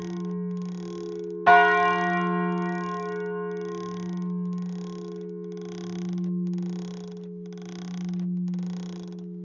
Randonnai (Orne)
Église St-Malo
la volée
Normandie, France métropolitaine, France, 16 October